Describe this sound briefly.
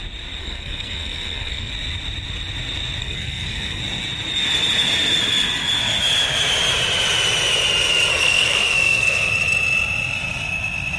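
B-52H Stratofortress's eight TF33 turbofan jet engines at takeoff power: a roar with a high whine that grows louder as the bomber rolls and lifts off.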